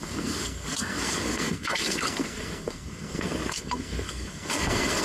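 Handling noises: a few sharp clicks and knocks, the loudest about one and a half seconds in, as a small perch and fishing gear are handled, then a brief rustle of a jacket sleeve near the end.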